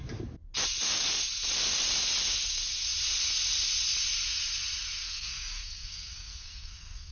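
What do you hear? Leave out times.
Pressure relief valve on a 4-gallon stainless keg-cleaning can venting its CO2 pressure.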